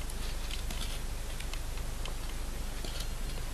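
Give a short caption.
Mora Bushcraft Force knife blade shaving thin curls off a dry hardwood stick to make a feather stick: a faint run of short scrapes and light ticks, stroke after stroke.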